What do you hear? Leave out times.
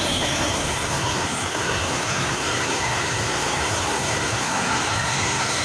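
Empty cement train's bulk cement wagons rolling past on the adjacent track, a loud uneven rumble and clatter of wheels heard from a moving train's window.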